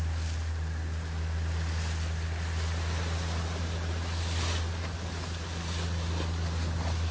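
A boat engine running with a steady low drone, over the wash of water and wind on the microphone.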